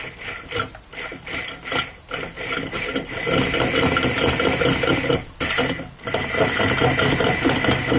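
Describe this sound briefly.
Electric drill with a masonry bit grinding into a ceramic toilet-tank lid to enlarge its hole. It runs with a rapid, regular pulsing and cuts out briefly a few times.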